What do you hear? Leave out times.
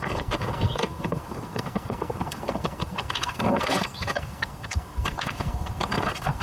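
Plastic dashboard trim being prised and wrestled off with a screwdriver: irregular clicks, knocks and small rattles of plastic panels and a metal tool.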